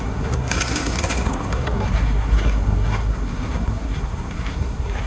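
Biting into and chewing a crunchy beer-battered fried fish fillet, with faint crackly crunches that are densest about half a second in, over a low steady rumble.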